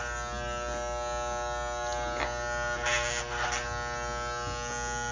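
Electric hair clippers running with a steady buzz while cutting a child's hair, with a few short hissing bursts over the buzz.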